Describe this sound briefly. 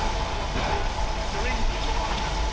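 Steady hiss and hum of the LNER Peppercorn A1 steam locomotive 60163 Tornado standing in steam, with a low rumble underneath.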